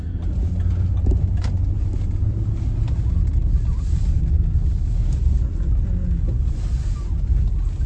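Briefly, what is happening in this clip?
Low, steady engine and road rumble heard inside a car's cabin as it is driven slowly, with a few faint clicks.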